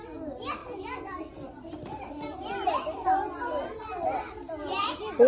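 Children's voices talking and chattering over one another.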